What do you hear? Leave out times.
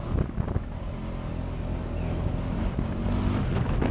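ATV engine running while the quad is ridden along a dirt trail, loud and steady with a few brief dips in level, mixed with wind buffeting the helmet-mounted microphone.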